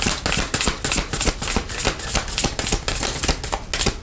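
A deck of large oracle cards shuffled by hand, the cards slapping and sliding against each other in a quick run of short snaps, about five a second.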